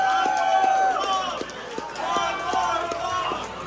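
Live heavy psych-rock band playing: a high lead line holds one long note, then breaks into shorter bending notes, over a steady drum beat.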